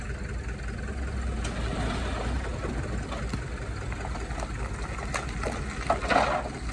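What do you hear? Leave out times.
Heavy diesel construction machinery running steadily.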